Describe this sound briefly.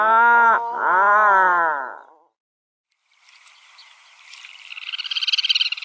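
A run of different water birds' calls.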